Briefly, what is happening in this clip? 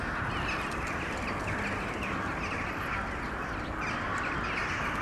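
A large flock of rooks and crows circling over their winter roost, many birds calling at once in a dense, steady chorus of overlapping caws.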